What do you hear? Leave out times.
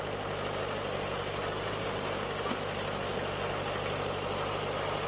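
LS XR4040 compact tractor's three-cylinder diesel engine idling steadily.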